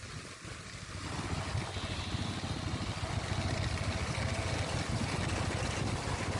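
Motorbike engine running on the move, with wind rushing over the microphone; the sound grows louder after about a second.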